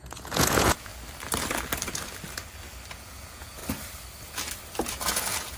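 A plastic instant-noodle packet crinkling briefly about half a second in, then a steady hiss from a pot of water heating on a gas burner, with a few soft clicks and knocks.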